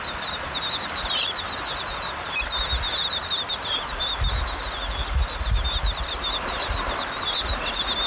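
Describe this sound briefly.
A large flock of seabirds calling, many short high calls overlapping in a steady chatter, with a few faint low gusts of wind on the microphone.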